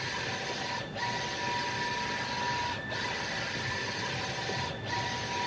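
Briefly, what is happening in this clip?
Wide-format inkjet printer printing sticker vinyl: a steady mechanical whir as the print-head carriage shuttles across the media.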